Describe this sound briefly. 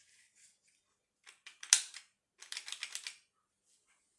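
Hard plastic clicks and rustle from a battery adapter shell being handled and fitted into an electric balance bike's battery bay.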